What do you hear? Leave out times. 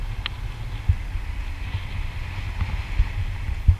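Wind buffeting the microphone of a camera carried by a parasail high above the water: a steady low rumble, with a few sharp knocks.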